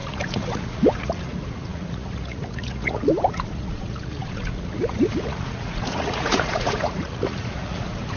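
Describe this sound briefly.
Water lapping against the hull of a small rowboat, with scattered light knocks and small plinks over a low steady rumble of wind.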